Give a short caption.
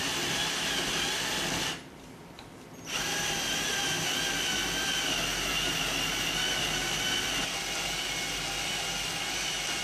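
Cordless drill turning a hole saw through the camper roof, cutting the wiring hole for a solar panel: a steady grinding whir.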